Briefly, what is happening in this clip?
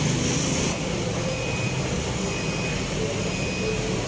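Steady hum of outdoor urban street ambience.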